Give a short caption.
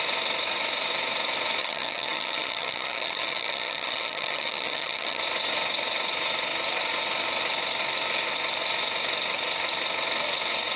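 Detroit Diesel Series 50 diesel engine of a 1996 Nova Bus RTS transit bus running while the bus is under way, heard from inside the bus.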